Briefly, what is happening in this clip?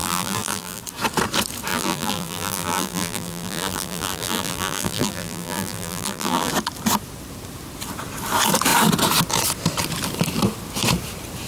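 Scissors cutting and tearing through packing tape along a cardboard box seam, with irregular scrapes, crinkles and clicks of tape and cardboard in uneven bursts.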